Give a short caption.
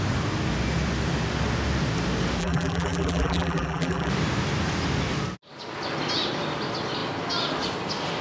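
Outdoor ambience: a steady low rumble with occasional short bird chirps.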